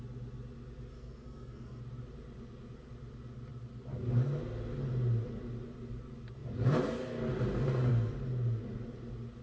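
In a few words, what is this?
car engine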